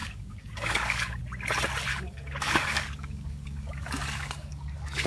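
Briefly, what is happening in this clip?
Shallow muddy water splashing and sloshing in short irregular bursts, over a steady low hum.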